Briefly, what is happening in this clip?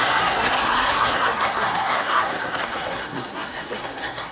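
Sitcom studio audience laughing.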